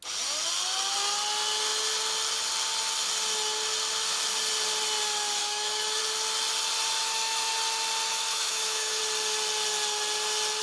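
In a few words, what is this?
belt sander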